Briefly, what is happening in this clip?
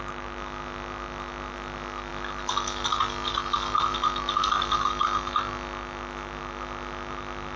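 Computer keyboard typing in several short bursts of quick clicks with pauses between, over a steady electrical mains hum.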